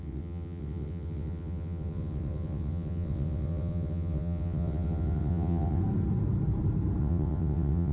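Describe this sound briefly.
Jet engines spooling up: a whine that rises steadily in pitch over a heavy rumble.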